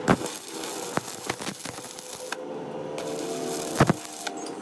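Stick (arc) welding on the teeth of a truck differential pinion gear: the electrode's arc gives a continuous crackling hiss, with loud sharp pops about a third of a second in and about four seconds in. The hiss drops away for about half a second around three seconds in, then picks up again.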